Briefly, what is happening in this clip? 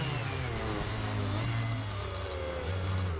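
F450 quadcopter's four brushless motors and propellers humming, heard from the GoPro on board.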